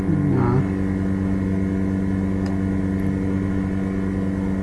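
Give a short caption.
Steady electrical hum with a stack of many overtones running under the recording, the mains buzz of the recording setup.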